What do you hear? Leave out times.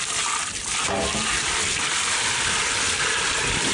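Water poured from a plastic pot into a large aluminium vessel of whole red pomfret.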